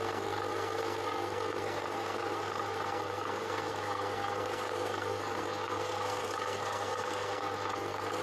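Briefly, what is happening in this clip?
Electric drill running steadily as its bit cuts a small pilot hole through a fibreglass panel and the aluminium panel clamped beneath it.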